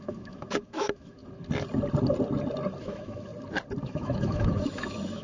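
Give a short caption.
Scuba regulator breathing underwater: a short hiss of inhaled air.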